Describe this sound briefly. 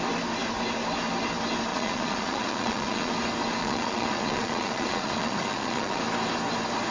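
Valve seat machine running steadily as its cutter slowly bores the oversize valve seat pocket in an aluminium Shovelhead cylinder head, with the hiss of a mist oiler over the cut.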